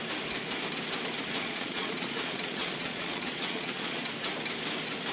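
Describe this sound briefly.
Automatic cup counting and packing machine running: a steady mechanical clatter of rapid clicks over a continuous whir.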